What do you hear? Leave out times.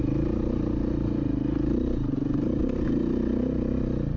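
Beta 500 RR-S dirt bike's single-cylinder four-stroke engine running under changing throttle, its revs rising and falling.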